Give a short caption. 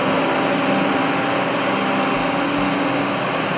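1995 John Deere 9600 combine's six-cylinder diesel engine running steadily as the combine drives slowly away, a constant hum mixed with fan and air noise.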